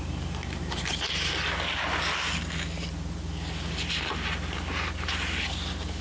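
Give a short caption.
Paper pages of a spiral-bound planner being turned by hand, rustling and flapping.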